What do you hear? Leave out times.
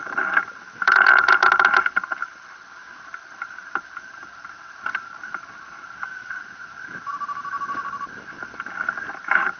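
Air rushing over a camera mounted on a hang glider in flight, with a thin steady tone underneath.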